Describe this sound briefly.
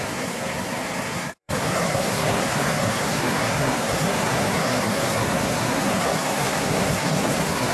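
Steady rushing water of a rocky mountain stream and its small waterfalls pouring over boulders.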